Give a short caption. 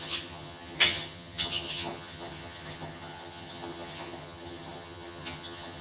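A steel slotted spoon scrapes and clinks against a metal kadhai as lentil-batter fritters are turned in hot oil, over the steady sizzle of deep-frying.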